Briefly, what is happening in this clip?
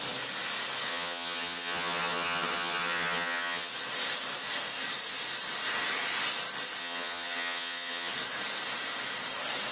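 Spray welding torch flame hissing steadily as it heats a cast iron cylinder head to a cherry-red glow, a stage of preheating for spray welding.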